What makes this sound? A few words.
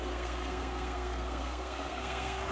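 diesel engine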